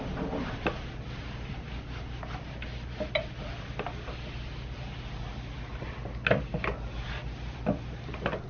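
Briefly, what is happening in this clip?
Electric iron sliding and rubbing over a cotton shirt on an ironing board, with hands smoothing the fabric.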